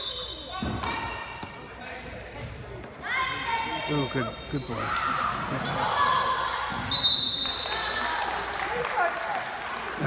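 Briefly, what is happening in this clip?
A basketball bouncing on a hardwood gym floor amid spectators' talk, echoing in the large hall.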